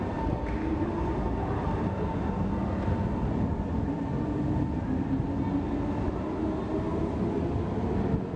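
SMRT East West Line metro train moving along a station platform behind platform screen doors: a loud, steady rumble of wheels on rail, with faint whining tones running through it.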